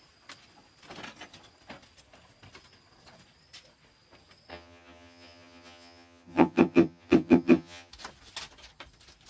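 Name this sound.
wooden frame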